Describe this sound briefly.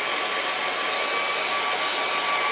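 Hair dryer blowing steadily over a wet acrylic painting to dry the paint so it won't mud up: a constant rush of air with a steady motor whine.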